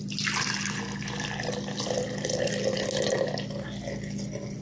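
Water poured from a plastic cup into a glass jar over tea bags: a steady splashing stream that starts about half a second in and thins out near the end.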